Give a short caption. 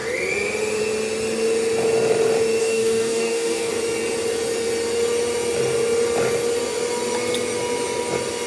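Electric hand mixer beating cupcake batter.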